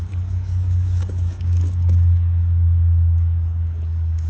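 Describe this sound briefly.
English bulldog puppy snuffling and sniffing right at the microphone.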